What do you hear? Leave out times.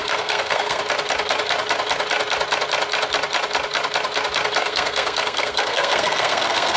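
Singer domestic sewing machine fitted with a walking foot, stitching through quilt layers and binding.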